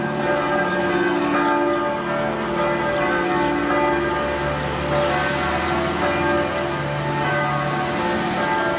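Church bells of the Vilnius Cathedral belfry pealing. Several bells of different pitch ring together, their long tones overlapping and changing as different bells strike.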